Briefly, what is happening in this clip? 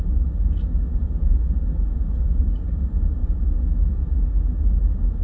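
Freight train of covered hoppers and tank cars rolling past at a distance: a steady low rumble with a few faint clicks.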